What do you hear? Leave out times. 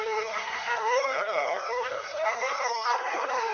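A family of red wolves, two adults and four ten-month-old pups, howling together as a chorus, many wavering voices overlapping. The group howl was set off by a distant ambulance siren.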